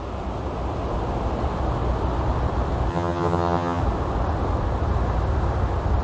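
A steady low rumbling noise that builds over the first couple of seconds and then holds.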